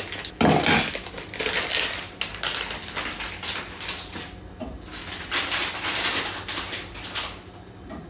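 Kitchen handling noises: a plastic zip-top bag of sausages crinkling and rustling, with a sharp knock about half a second in, then scattered clatter of pans and utensils at a gas stove.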